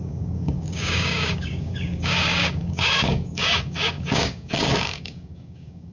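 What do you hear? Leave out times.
Ryobi cordless drill driving screws into a wooden planter box in two spells of short, loud runs.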